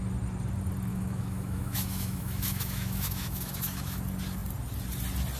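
A steady low mechanical hum, with short hissing bursts from a garden pump sprayer's wand starting about one and a half seconds in.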